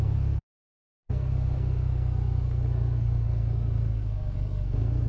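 BMW R1200GS boxer-twin engine running steadily as the motorcycle is ridden, a deep, even rumble. The sound drops out completely for a moment about half a second in, then carries on.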